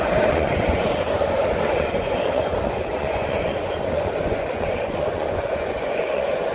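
Jerusalem Light Rail trams passing close by on street-level track: a steady rolling rumble with a continuous hum.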